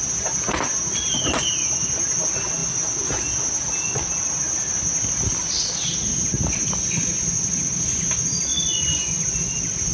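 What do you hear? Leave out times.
Steady, high-pitched insect drone in forest.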